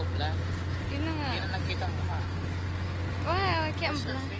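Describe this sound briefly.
Steady low rumble of a car's interior while driving at road speed, with faint passenger voices now and then.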